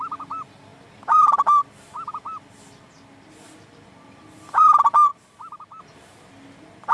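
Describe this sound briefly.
Zebra dove (local perkutut) cooing its rapid, stuttering call.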